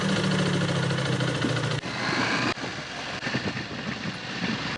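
Motorcycle engine running while riding, with wind rushing over the microphone. The steady engine note fades about two seconds in, leaving mostly wind and road noise.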